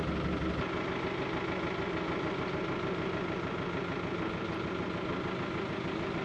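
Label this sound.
boat engine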